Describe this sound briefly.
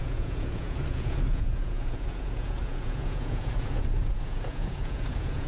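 Car driving on a wet road in the rain: a steady, loud low rumble of road and engine noise with a hiss of rain and wet tyres over it.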